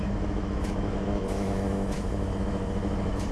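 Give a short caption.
Suzuki GSX-R sport bike's engine running while the bike is ridden, heard from the rider's seat over steady wind rush.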